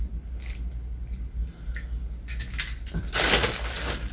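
A few faint plastic clicks as a tripod mount is handled, then a clear plastic packaging bag crinkling and rustling from about three seconds in.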